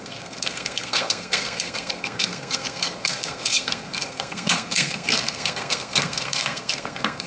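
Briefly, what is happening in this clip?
Close handling of small plastic parts and wires: light clicks, taps and rustles as a circuit board and its wiring are fitted into the plastic chassis of a Teenage Engineering PO-80 Record Factory.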